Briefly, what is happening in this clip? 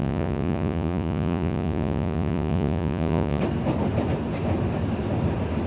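Medellín Metro train running at speed, heard from inside the car: a steady rumble of wheels on rail with a low hum held at one pitch.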